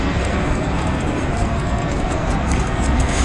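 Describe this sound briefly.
Cat licking a squeeze-tube cat treat.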